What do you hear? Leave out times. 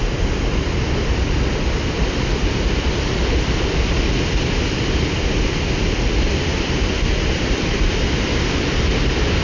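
A waterfall's water rushing in a steady, unbroken roar.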